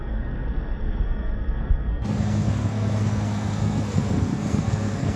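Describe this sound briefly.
Wheel loader's diesel engine running steadily as it pushes snow with a pusher box.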